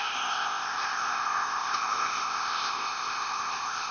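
Steady hiss of dental suction drawing air through a Nola dry-field mouthpiece, with a couple of faint ticks about two seconds in.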